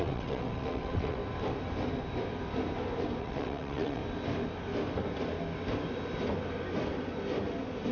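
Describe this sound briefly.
Western Maryland 1309, a 2-6-6-2 Mallet steam locomotive, working hard at the head of a passenger train.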